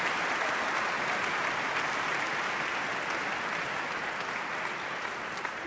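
Audience applauding, slowly dying away.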